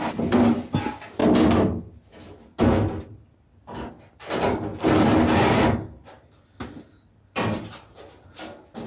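Steel front panel of a Ford Escort Mk1 bodyshell being fitted by hand: a series of separate metal knocks, clunks and scrapes. The loudest comes about one and a half seconds in, a longer one follows around five seconds in, and lighter knocks come near the end.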